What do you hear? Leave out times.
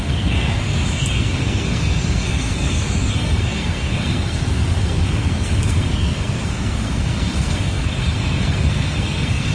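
Woodland ambience.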